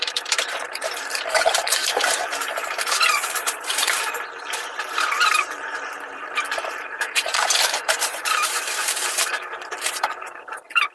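Handling sounds of unboxing: plastic packaging crinkling and cosmetic bottles and tubes being picked up and set down, a run of irregular small clicks and rustles, with one sharp click about seven seconds in.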